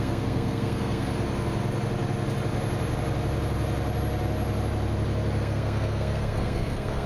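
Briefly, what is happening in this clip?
Nova Bus LFX transit bus heard from inside the passenger cabin while driving, its Cummins ISL9 diesel engine running steadily over road and tyre noise.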